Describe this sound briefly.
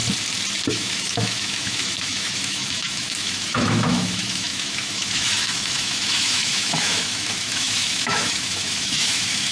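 Chunks of spiced buffalo meat and vegetables sizzling in a hot wok while a wooden spatula stirs them, with a steady frying hiss and now and then a sharp knock of the spatula against the pan.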